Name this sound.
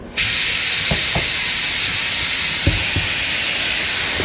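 compressed air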